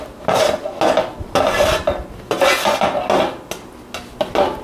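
A spatula scraping roasted asparagus across a metal baking sheet into a bowl, in a run of short repeated scrapes, about one or two a second.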